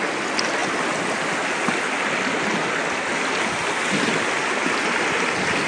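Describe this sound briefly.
Steady sound of the Firehole River's current flowing past, a continuous even rush of moving water.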